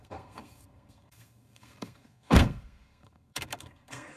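Car door opened and pulled shut with a loud slam about two and a half seconds in, followed by a few clicks of the key in the ignition and the car's engine starting up near the end.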